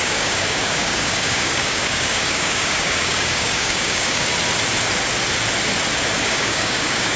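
Steady rushing of an indoor waterfall splashing down into its pool, a constant, even hiss.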